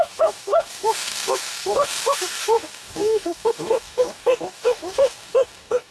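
A rapid series of short animal calls, each rising and falling in pitch, about four to five a second and sometimes two at once.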